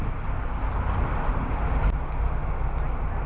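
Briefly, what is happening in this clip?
Steady outdoor rumble of road traffic.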